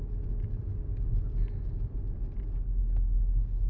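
Steady low rumble of a moving car heard from inside the cabin: engine and road noise while driving.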